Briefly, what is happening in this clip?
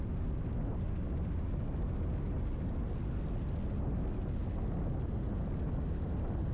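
V8 race boat running at speed through rough water: a steady, loud roar of engine, hull and wind buffeting the microphone, with no break or separate slam.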